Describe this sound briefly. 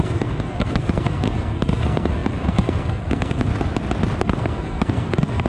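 Star-mine fireworks barrage: aerial shells going off in rapid, overlapping bursts.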